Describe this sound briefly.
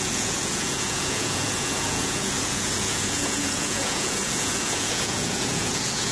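Spool winder running, winding PET film strip onto a bobbin: a steady low machine hum under a constant high hiss.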